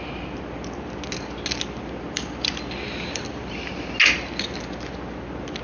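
Light clinks and jingles of a metal dog tag swinging on a collar, scattered over a few seconds, with one louder sharp click a little after four seconds in.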